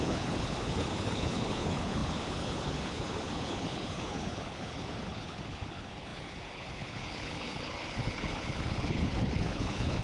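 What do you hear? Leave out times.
KTM 790 Duke parallel-twin motorcycle accelerating out of a left turn.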